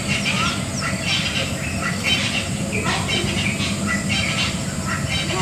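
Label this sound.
bird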